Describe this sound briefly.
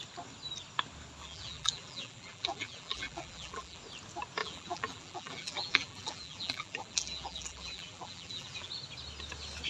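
Spoons clinking and scraping on clay plates, with small eating noises, as two people eat. Chickens cluck in the background.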